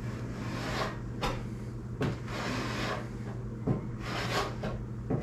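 A hand paint scraper is pushed across stripper-softened paint on a truck door, making several short scraping strokes with a longer scrape in the middle. A steady low hum sits underneath.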